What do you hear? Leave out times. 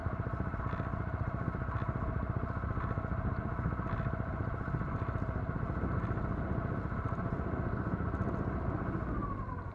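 Sailboat's engine motoring slowly under way.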